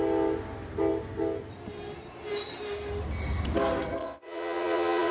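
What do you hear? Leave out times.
Diesel locomotive air horns sounding a series of long and short blasts.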